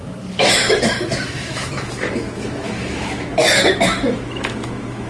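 A person coughs twice, about three seconds apart, each cough a sudden loud burst that trails off.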